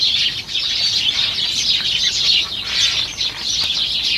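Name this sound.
birds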